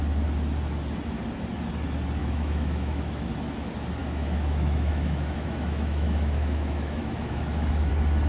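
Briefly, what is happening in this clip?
Street ambience: a low rumble on the microphone that comes and goes, with traffic on the road.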